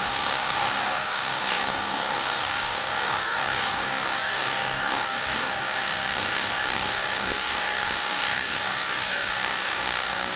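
Makita 12-volt brushless cordless impact driver running in reverse under heavy load, hammering rapidly and steadily as it backs a 6-inch lag screw out of a wood log.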